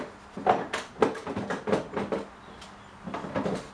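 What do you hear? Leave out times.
Wooden birdhouse being handled and wiped down with a rag: a string of irregular wooden knocks and scuffs, with cloth rubbing on the stained wood.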